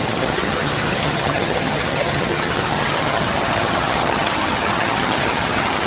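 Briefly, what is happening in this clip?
Rushing water of a rocky mountain stream cascading between boulders.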